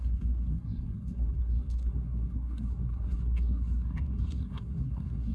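Close-miked eating sounds: irregular small wet mouth clicks and smacks while chewing fried chicken and catfish, over a steady low hum.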